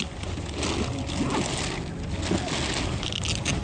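Clear plastic sheeting rustling and leather motorcycle boots being handled, in a few short bursts, over a steady rumble of wind on the microphone.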